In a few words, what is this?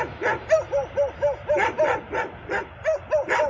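dog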